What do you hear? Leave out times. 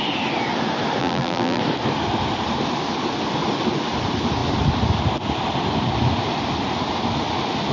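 Small waterfall pouring into a rocky pool: a steady rush of falling and splashing water.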